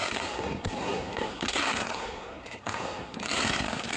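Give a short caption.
Fireworks going off close by: a rapid string of sharp bangs from bursting aerial shells, with long stretches of dense crackling between them.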